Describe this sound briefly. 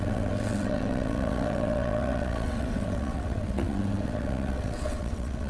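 CFMoto X8 ATV engine running under changing throttle, its pitch rising and falling as it picks its way over rocks.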